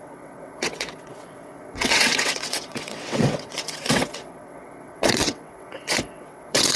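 Plastic snack wrapper crinkling in several short, irregular bursts as it is handled.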